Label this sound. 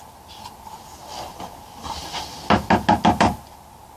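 knocking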